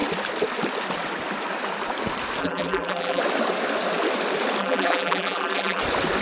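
Shallow river running fast over a stony, weedy bed: a steady rush of water.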